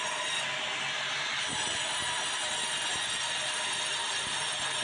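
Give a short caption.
Sawmill band saw running with a steady high whine.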